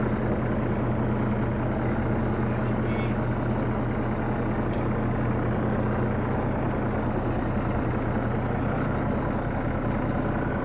Murano, Venezia, Italie - Working on boat
Men working on a boat in Murano, Zoom H6
21 October, 14:18